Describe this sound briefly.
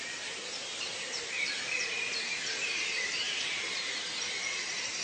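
Natural ambience of many birds calling, with short overlapping chirps and whistles, mixed with short high buzzing calls over a steady hiss.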